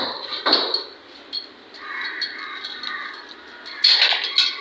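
Red hand pipe cutter working on a white plastic water pipe: scraping noises in the first second, then a quick run of sharp clicks about four seconds in, the loudest part.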